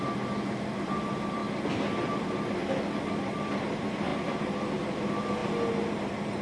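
Backup alarm of a reversing vehicle beeping at about one beep a second, over a steady low hum.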